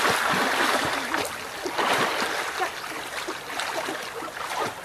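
Water splashing and churning as people wade quickly through a chest-deep stream, louder at the start and easing off.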